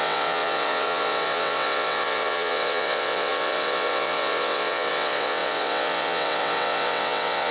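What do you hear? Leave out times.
A JetCat model gas turbine powering a large radio-controlled CH-53 Super Stallion helicopter runs steadily with a high whine and rotor noise as the model hovers.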